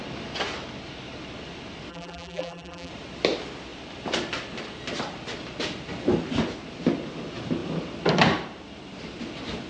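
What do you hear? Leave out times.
Plastic kayak hull being pushed and rolled onto a small utility trailer over PVC-pipe-sleeved bars: irregular knocks and clunks over a low rolling rumble.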